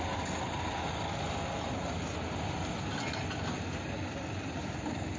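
New Holland tractor's diesel engine running under load as it pulls a sugarcane-laden two-wheel trailer slowly past, with the steady rumble of the rolling trailer and a few sharp clanks from its body and hitch.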